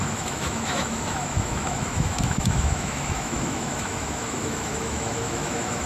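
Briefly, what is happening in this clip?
Night insects, crickets, trilling steadily at a high pitch over a soft outdoor hiss.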